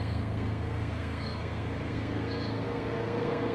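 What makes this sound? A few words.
UTV engine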